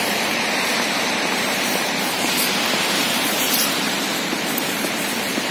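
Steady, even hiss of rain falling around the microphone.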